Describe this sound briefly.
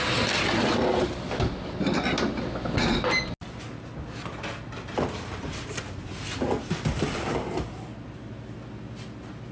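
Commercial bakery clatter: metal trays and utensils knocking and clinking against steel.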